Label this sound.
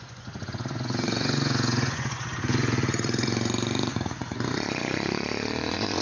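truck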